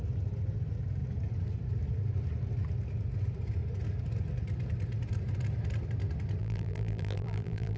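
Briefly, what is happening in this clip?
Old hot rod and classic truck engines running at low speed in a steady low rumble.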